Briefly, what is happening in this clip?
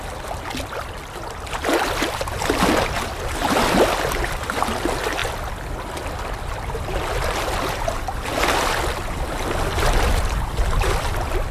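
Small waves lapping and splashing on choppy open water, swelling louder a few times, over a low rumble.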